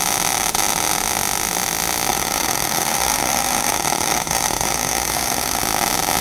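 MIG welding arc from an ESAB Rebel EMP 235ic running a cap pass, a steady even hiss with no breaks. The machine is set about one volt high for its wire feed speed to keep the weld puddle wet.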